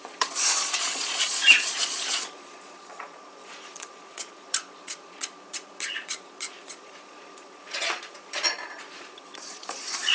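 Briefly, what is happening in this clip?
Wire whisk beating cake batter in a stainless steel bowl.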